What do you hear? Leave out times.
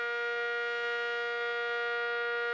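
ACA Cyclone dual-tone outdoor warning siren, running with its top lid missing, sounding a loud, steady two-note chord at full speed.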